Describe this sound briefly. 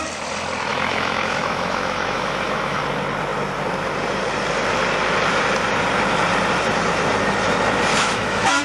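Diesel engine of a semi truck running steadily as it pulls a combine on a trailer down the highway, its pitch shifting a few times.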